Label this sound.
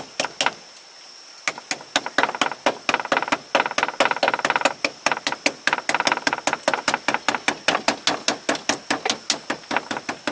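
knocking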